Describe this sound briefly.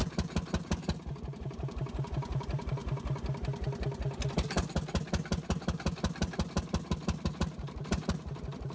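25 hp Fairbanks diesel stationary engine running on its own after more than 40 years out of service, with a fast, even beat of firing strokes that swells and eases a little. A few sharper knocks stand out over the beat.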